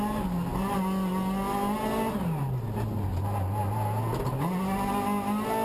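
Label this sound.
rally car engine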